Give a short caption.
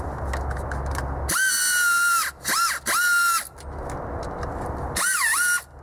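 Mini air ratchet run in about five short bursts, driving in the starter's mounting bolts.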